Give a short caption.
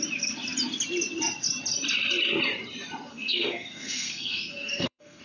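Birds chirping in the background, with repeated short high chirps.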